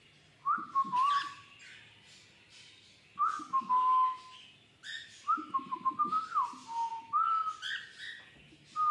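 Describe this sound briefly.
Cockatiel singing: a series of whistled phrases of short, gliding, warbling notes, in about five bursts with brief pauses between them. The first phrase is a single higher, quick sweep.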